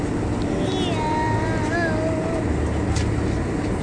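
Steady low rumble of an airliner cabin, with faint voices in the background.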